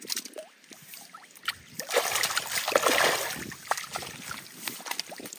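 Hooked tilapia thrashing and splashing at the pond's surface, loudest about one and a half to three and a half seconds in, then dying down as the fish is pulled from the water.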